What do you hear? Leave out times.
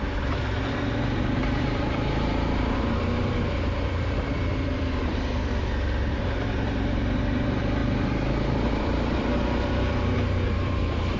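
Motorcycle engine running steadily while the bike is ridden over a dirt track, its pitch rising and falling a little with the throttle.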